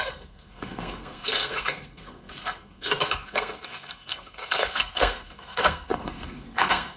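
Drive-bay cover being fitted onto the underside of a Sony Vaio laptop and pressed into place by hand: a string of irregular clicks, taps and short scrapes as the cover seats against the laptop case.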